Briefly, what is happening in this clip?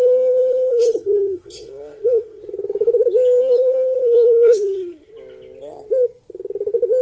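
Barbary dove (puter pelung, Streptopelia risoria) cooing over and over.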